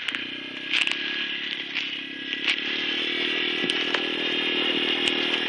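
Small youth ATV's engine running steadily as the quad crosses a dirt field, growing louder about halfway through as it comes closer.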